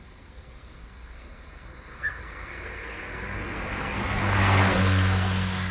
Bird and Stream
Zoom H4n+Rode NT4(soundmap 20120711-20 )